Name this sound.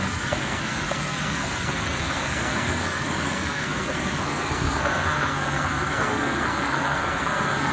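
model train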